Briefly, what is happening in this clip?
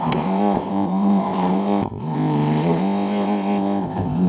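A car engine accelerating hard through the gears.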